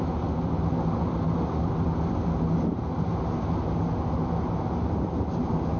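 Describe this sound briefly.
Tokyo Wan Ferry car ferry under way, its engines making a steady low drone over an even rush of wind and churning wake water.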